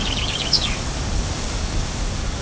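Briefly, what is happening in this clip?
Outdoor nature ambience.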